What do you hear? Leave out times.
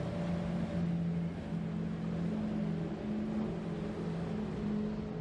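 Quad Mercury 450 hp outboards on a 43-foot Midnight Express running at high speed: a steady engine drone over the rush of spray and wake.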